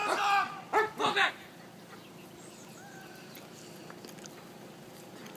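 A dog barking, a few loud barks in the first second and a half, then only a faint background.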